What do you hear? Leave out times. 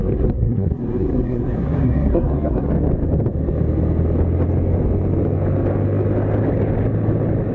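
Loud wind buffeting on the microphone of a moving motorcycle.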